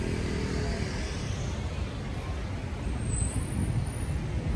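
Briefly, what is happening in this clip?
City road traffic: a steady low rumble of cars passing on a busy avenue.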